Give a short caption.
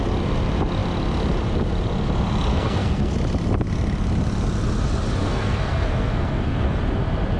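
Wind rushing over the microphone of a camera riding on a moving motorcycle, a steady low rumble, with the motorcycle's engine droning underneath at a constant cruising speed.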